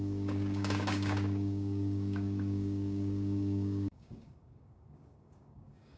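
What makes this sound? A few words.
balloon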